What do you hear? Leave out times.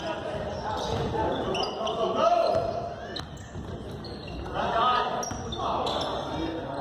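Basketball being dribbled on a hardwood gym floor during play, the bounces echoing in a large gym, with indistinct voices of players and spectators.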